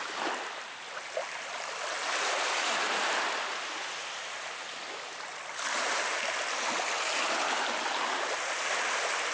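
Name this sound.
waves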